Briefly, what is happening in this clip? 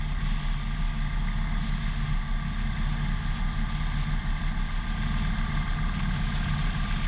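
Harley-Davidson FXDF Dyna's V-twin engine running steadily at freeway cruising speed, with wind and road noise over it.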